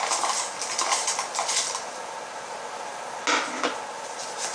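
Hands rummaging through folded paper slips in a plastic bowl, light rustling and clicking, then a single sharp knock about three and a half seconds in.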